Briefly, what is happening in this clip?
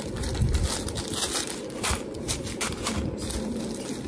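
Packaging crinkling as jewelry findings are handled and sorted, with scattered light clicks and a few dull knocks.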